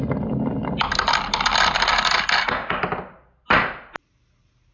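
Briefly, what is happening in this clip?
Glass marbles rolling down a wooden slope with a steady rumble.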